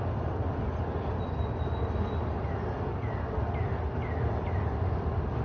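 Honeybees humming around an open hive. Partway through come five short falling chirps, about two a second, and a single sharp click near the end.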